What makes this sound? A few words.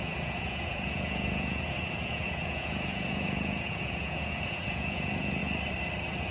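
cat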